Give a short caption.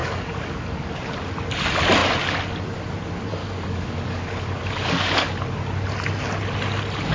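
River water lapping at the bank.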